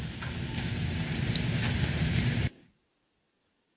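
Steady low rumbling background noise with hiss from the tail of a recorded video message, cutting off abruptly about two and a half seconds in as playback ends, leaving silence.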